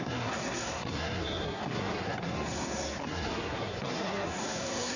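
Step team stepping: stomps on a hardwood gym floor and claps, struck together in quick succession.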